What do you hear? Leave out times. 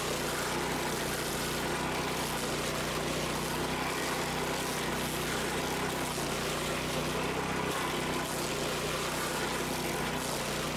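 Stump grinder running steadily, its engine holding an even, unchanging pitch with no sharp knocks.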